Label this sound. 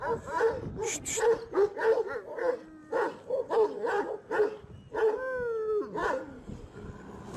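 dog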